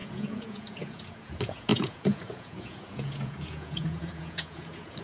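Close-up eating sounds of a person chewing adobo chicken feet: wet chewing and lip smacks, with a few sharp clicks.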